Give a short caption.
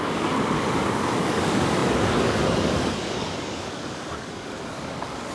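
Small ocean waves breaking and washing up a sandy beach.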